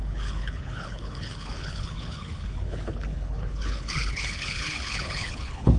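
Wind buffeting the microphone in a steady low rumble, with a single sharp knock near the end.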